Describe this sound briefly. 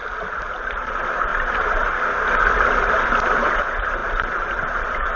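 Steady rushing of river current heard by a camera submerged on the gravel bed, with a low rumble and scattered faint ticks.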